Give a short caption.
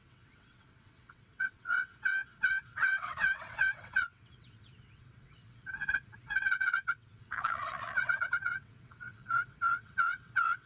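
Wild turkeys calling.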